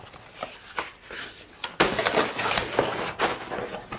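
Cardboard pizza boxes being handled and shut on a table: scraping and rustling with a few sharp knocks, the loudest stretch starting suddenly about two seconds in.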